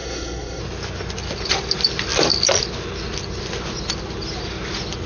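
A cat brushing and bumping against the camera, a brief cluster of rustles and knocks about one and a half seconds in, then a single faint click.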